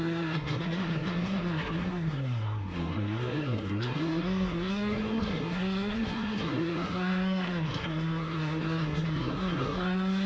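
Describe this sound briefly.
Skoda Fabia Rally2's 1.6-litre turbocharged four-cylinder engine heard from inside the cockpit at full stage pace.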